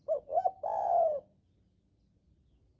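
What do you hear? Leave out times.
Female spotted dove cooing to call a male.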